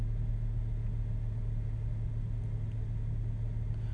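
A steady low rumble, even in level, with nothing else standing out.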